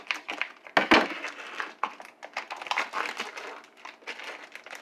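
Plastic vacuum-pack wrapping of a kielbasa crinkling and crackling as it is slit with a knife and peeled off the sausage, with a sharp knock about a second in.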